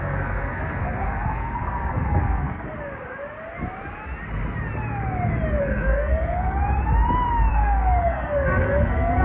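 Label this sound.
fire truck siren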